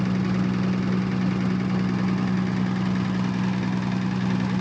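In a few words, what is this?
diesel generator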